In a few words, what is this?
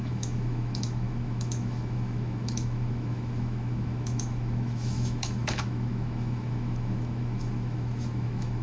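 computer keyboard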